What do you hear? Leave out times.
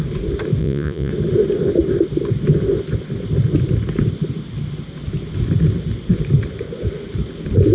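Muffled underwater rumble of moving water, heard through a GoPro's waterproof housing, with a few sharp clicks scattered through it.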